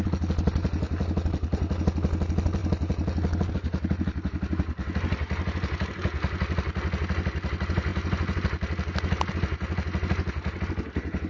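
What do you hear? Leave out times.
Single-cylinder four-stroke engine of a 140cc pit bike idling steadily.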